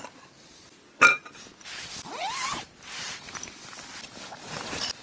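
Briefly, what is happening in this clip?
Canvas tent bag and stuff sacks being unpacked by hand: the canvas rustles and scrapes, a zipper runs, and a few sharp clicks and clinks come from the strap buckles.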